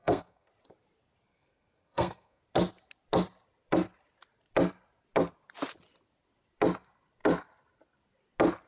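A light pack axe, a hatchet head on a 19.5-inch handle, chopping into a fallen log with short, careful strokes: about a dozen sharp chops in small runs with brief pauses between.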